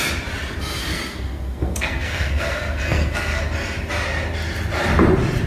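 A man breathing hard while resting mid-workout, with two heavy breaths about a second apart at the start, then quieter panting. A few dull thumps near the end.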